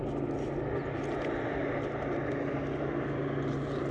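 Small Mercury outboard motor idling steadily with an even hum. A few light clicks come near the end.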